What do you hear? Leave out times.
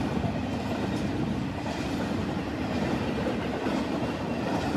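Double-stack intermodal freight train cars rolling past: a steady rumble of steel wheels on the rails with a faint repeated clatter.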